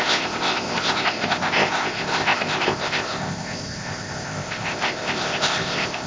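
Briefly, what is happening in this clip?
Handheld gas torch flame hissing steadily while it heats an aluminum bracket for brazing with aluminum rod.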